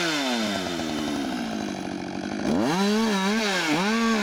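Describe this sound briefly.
Husqvarna 562 XP two-stroke chainsaw limbing a felled conifer.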